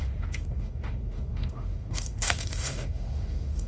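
A person crunching and chewing a freshly deep-fried spring roll filled with glutinous rice and shepherd's purse, its crisp skin crackling in short snaps. The thickest run of crunches comes a little past halfway.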